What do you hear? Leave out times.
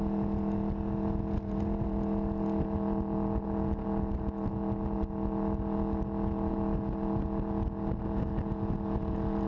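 Honda VFR800's V4 engine running at a steady highway cruise.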